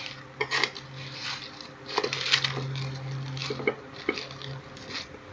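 Chopsticks tossing strips of rice paper and shredded mango in an aluminium pan: irregular light rustles and clicks of the sticks against the metal.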